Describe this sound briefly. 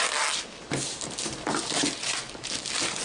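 Clear plastic shrink-wrap being torn and pulled off a cardboard product box, crinkling and crackling in short irregular crackles.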